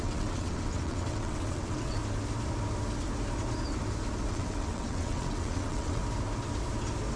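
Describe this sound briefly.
Bizon combine harvester running steadily while harvesting wheat: a continuous engine and machinery drone with a steady high whine over it.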